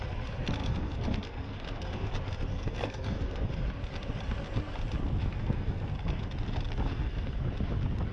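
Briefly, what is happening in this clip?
Wind buffeting the microphone: a loud, continuous low rumble.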